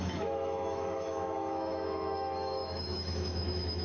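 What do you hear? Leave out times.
Diesel freight locomotive horn sounding several blasts.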